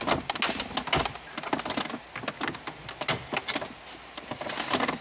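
Plastic dash trim bezel around the ignition lock being pried loose with a flat blade screwdriver and fingers: a string of irregular clicks and small scrapes as the clips give. The sharpest click comes a little past the middle.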